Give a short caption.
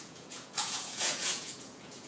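Adhesive tape being peeled off a wooden drawer by a cat: a series of short, irregular ripping bursts.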